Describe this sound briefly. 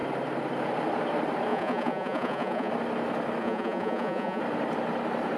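Diesel engine of a 1988 Peterbilt 357 tandem-axle rollback truck idling steadily.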